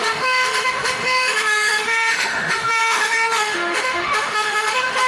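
Indonesian tour bus's multi-note basuri telolet horn playing a fast tune, short notes jumping from pitch to pitch without a break.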